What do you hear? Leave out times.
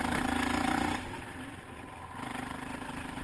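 ATV engine running steadily along a dirt trail, rising in several short bursts of throttle.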